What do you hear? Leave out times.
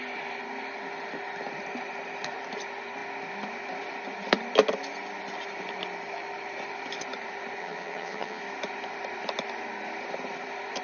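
Spatula clicking and knocking against a non-stick frying pan while a spinach omelette cooks, over a steady background hum. The knocks come irregularly.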